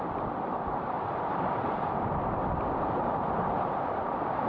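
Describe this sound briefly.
Whitewater rapids rushing loudly and steadily around a whitewater kayak running a rapid, a dense unbroken roar of churning water.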